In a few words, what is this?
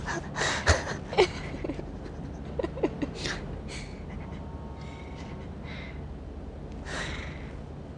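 laughter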